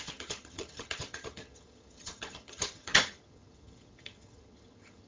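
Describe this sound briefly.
Tarot cards being shuffled and handled.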